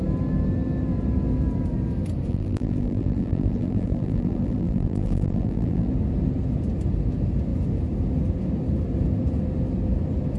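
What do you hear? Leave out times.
Jet airliner cabin noise on the descent to landing: the engines and rushing air make a loud, steady noise with a constant low hum.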